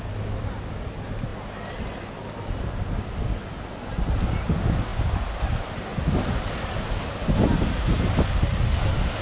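Wind buffeting the action camera's microphone in irregular gusts, growing stronger about halfway through, over the steady wash of surf breaking on a rocky shore.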